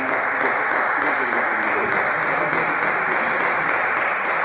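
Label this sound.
rushing noise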